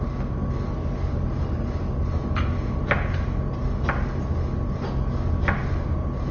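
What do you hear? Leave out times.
Kitchen knife slicing aubergine on a plastic cutting board.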